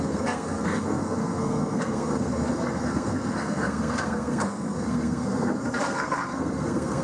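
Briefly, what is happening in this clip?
Heavy diesel engine of a grapple-saw log-handling machine running steadily under hydraulic work, with a few sharp knocks and cracks of logs and branches being handled by the grapples.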